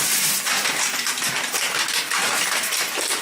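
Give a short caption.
A pet crunching and eating dry cereal spilled on a hard floor, with irregular small crunches and clicks of the pieces.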